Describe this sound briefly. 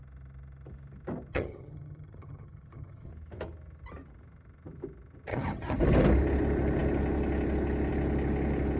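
Kubota ZD1211 zero-turn mower's three-cylinder diesel engine.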